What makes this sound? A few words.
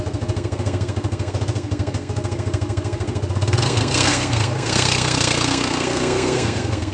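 ATV engine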